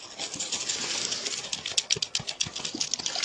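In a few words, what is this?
handling noise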